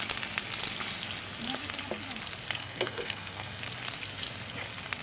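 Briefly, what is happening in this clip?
Locusts frying in oil in a steel wok, a steady sizzle, while a spatula stirs them with short scrapes and clicks against the pan.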